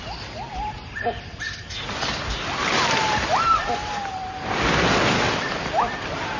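Gibbons calling in the forest canopy: repeated whooping notes that slide upward, some held or falling back. Two louder rushes of rustling leaves and branches come a little before the middle and just after it, as animals move through the tree.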